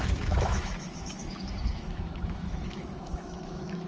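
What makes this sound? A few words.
fish splash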